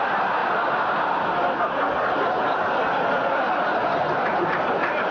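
A large dinner audience laughing together at a joke, a dense, steady wash of laughter that holds for several seconds.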